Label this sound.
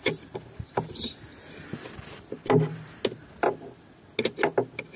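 wrench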